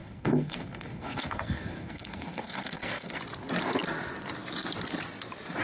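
Hands rummaging through fish in a white fish box: rustling and scraping with many sharp knocks and clicks as the catch is shifted and a large dentex is lifted out.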